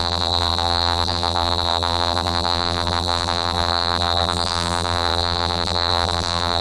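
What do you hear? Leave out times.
Steady high-pitched insect chorus, a continuous trill in the woods.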